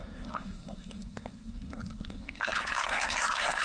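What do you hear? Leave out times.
Water splashing and sloshing in shallow water as a small carp is released by hand.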